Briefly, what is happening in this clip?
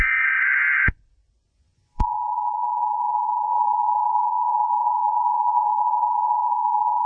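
Emergency Alert System broadcast tones announcing an Emergency Action Notification.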